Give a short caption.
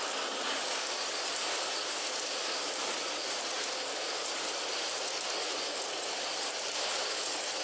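Lionel O-gauge model trains running on three-rail tubular steel track close by: a steady rolling rumble of wheels on the rails and motors whirring, over a steady low hum.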